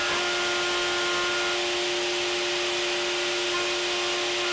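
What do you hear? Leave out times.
Table-mounted router running steadily under load, its motor giving a loud whine, while an oak workpiece is fed against a template-guided flush-trim bit, with a vacuum cleaner running alongside.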